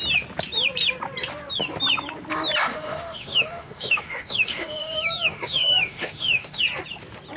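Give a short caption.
A flock of chickens clucking and calling continuously as they feed.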